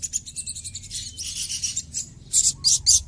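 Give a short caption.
Male olive-backed sunbird singing in bouts of fast, dense, very high-pitched trills, harsh and tightly packed, with short quieter gaps of chatter between bouts.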